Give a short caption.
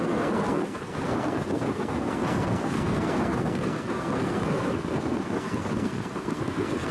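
Tropical-storm wind gusting across the microphone over surging, choppy storm-surge floodwater: a continuous rushing noise that rises and falls.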